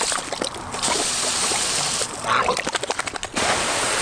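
Garden hose spray nozzle hissing in spurts, cutting off twice, as water is sprayed at an Olde English Bulldog biting at the stream. In the longer pause, about two and a half seconds in, there is a rapid run of short wet snaps and splutters with a couple of brief snorts.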